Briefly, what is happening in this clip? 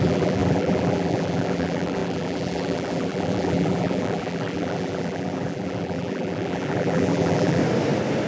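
Ocean waves washing in.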